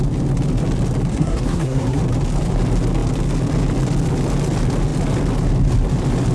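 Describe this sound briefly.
Car driving on the road: steady road and engine noise.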